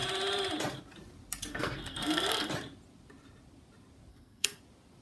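Overlock machine (serger), MO-6700 series, stitching in short runs: it runs and stops about a second in, then runs again briefly with its pitch rising as it speeds up. A sharp click near the end.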